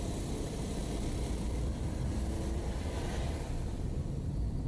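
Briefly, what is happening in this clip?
Steady road and engine rumble of a moving car heard from inside the cabin, with tyre and traffic noise.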